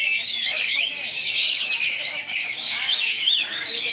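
Dense, rapid chirping and chattering from a caged kapas tembak songbird among other caged contest birds, many fast overlapping calls with no break.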